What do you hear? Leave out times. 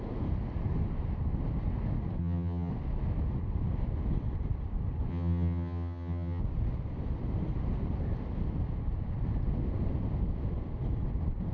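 Steady, loud wind rumble on a helmet-mounted camera's microphone from riding at racing speed on a road bicycle.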